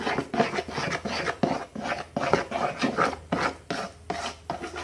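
A hand utensil scraping and stirring through a thin, pourable batter in a plastic mixing bowl, in quick, even strokes about two to three a second.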